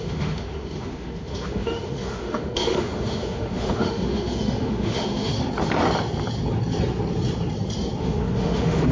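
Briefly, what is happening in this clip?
Handling noise and footsteps of someone walking through a garage, with a few knocks and thumps.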